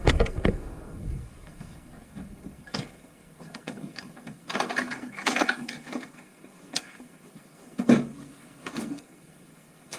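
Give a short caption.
A wooden pine treasure chest being handled on a workbench: irregular knocks, scrapes and low handling rumble.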